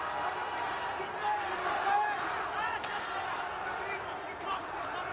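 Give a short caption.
Live arena sound of a boxing bout: a steady hum of crowd voices with shouts, and scattered dull thuds of gloved punches landing and feet on the ring canvas.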